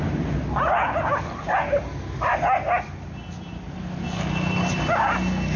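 German shepherd puppy barking in short, high yaps: a few quick bunches in the first three seconds, then one more about five seconds in. A steady low hum runs underneath and grows louder in the second half.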